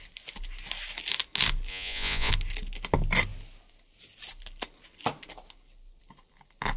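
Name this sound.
velcro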